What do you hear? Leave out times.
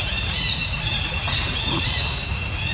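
Insects droning steadily in several high, unchanging tones over a low rumble.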